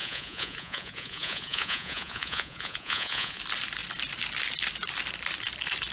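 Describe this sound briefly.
Packaging being handled by hand, rustling and crinkling in faint, irregular crackles.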